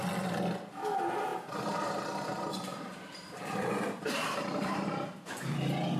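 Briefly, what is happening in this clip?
Wild animals calling loudly in a run of long, deep calls with short breaks between them, heard while cheetahs bring down an antelope.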